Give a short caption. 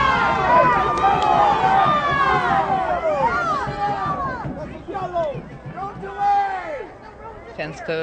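Many voices shouting and calling out at once, overlapping high-pitched yells from around a soccer field.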